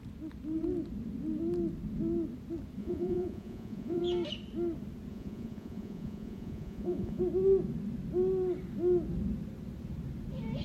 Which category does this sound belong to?
Soundscapes > Nature